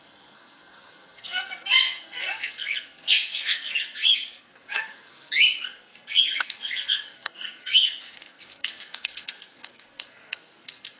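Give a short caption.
Pet budgerigar warbling and chattering: a fast, continuous jumble of short chirps, clicks and squawks.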